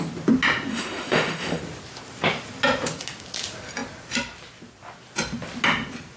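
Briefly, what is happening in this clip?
Irregular metal clanks and knocks of tire bars against the wheel and the tire changer as the stiff bead of a low-profile run-flat tire is forced over the rim.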